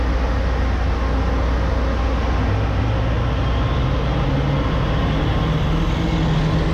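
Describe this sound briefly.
A heavy engine runs steadily with a deep rumble over rushing water.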